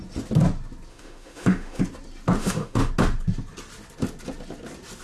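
Cardboard shipping case handled and opened by hand: its flaps and contents knock and scrape in a string of about half a dozen sharp thuds with rustling between them, the loudest under half a second in.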